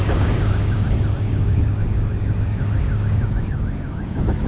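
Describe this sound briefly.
A siren sounding a fast rising-and-falling yelp, over the steady drone of a motorcycle engine and wind rushing on the microphone.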